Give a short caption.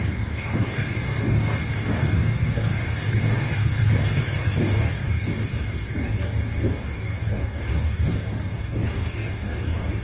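Steady low rumble of a passenger sleeper train running, heard from inside a compartment.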